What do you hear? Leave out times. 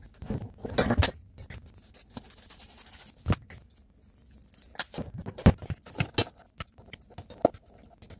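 A metal fork scraping cooked spaghetti squash strands out of the shell, with irregular clinks and taps against a stainless steel mixing bowl.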